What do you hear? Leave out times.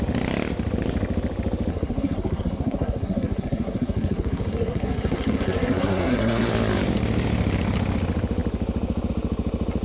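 Dirt bike engine running under way on a sandy trail, its revs rising and easing, with several brief rushes of noise over it.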